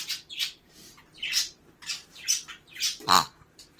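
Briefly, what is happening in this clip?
A pink rubber pig squeaky toy is squeezed by hand again and again, giving about a dozen short, irregular squeaks.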